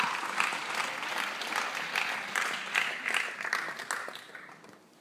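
Theatre audience applauding, a dense patter of many hands clapping, which fades out about four seconds in.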